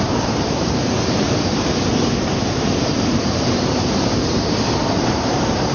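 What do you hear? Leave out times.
Metro station escalator running during a ride down: a steady, even mechanical rumble of the moving steps and handrail, with a faint steady high whine.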